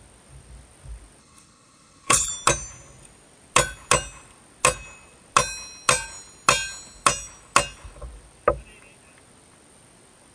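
A string of ten gunshots in quick, uneven succession, from a cowboy action shooter's firearm, followed by a fainter crack.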